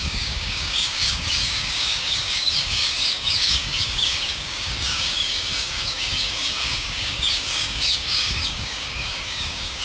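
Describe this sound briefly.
A large flock of rose-ringed parakeets screeching continuously, many sharp calls overlapping into a dense unbroken din, with a low rumble underneath.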